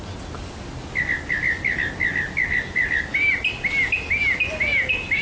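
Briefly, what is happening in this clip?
Northern mockingbird singing.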